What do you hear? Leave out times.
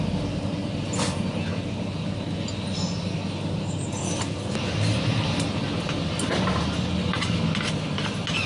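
Serving utensils knocking and scraping on a ceramic plate as rice and fish curry are dished out.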